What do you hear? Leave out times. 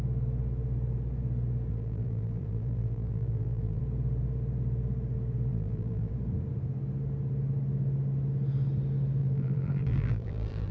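Low machine drone: a steady rumble with a strong hum.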